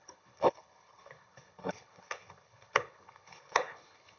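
Small hard-plastic Pelican 1010 micro case being closed: the lid is pressed shut and the latch snaps, giving three sharp clicks in the second half, the last two the loudest.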